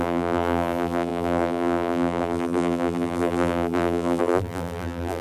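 Moscow Metro train running through the tunnel, heard from inside the carriage: a loud, steady rumble and rattle of the car and its wheels on the rails. The noise drops suddenly near the end.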